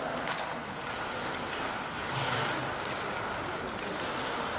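Ice hockey game in play in an arena: a steady hiss of skates on ice and crowd, with sharp clicks of sticks and puck, the loudest about half a second in.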